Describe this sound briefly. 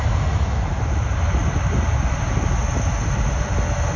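United Boeing 767-300ER's Pratt & Whitney turbofans at high thrust.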